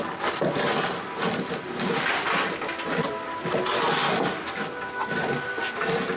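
Rustling, crinkling handling noise with scattered clicks as braided PET sleeving is measured out against wires, the loudest stretch about three to four seconds in.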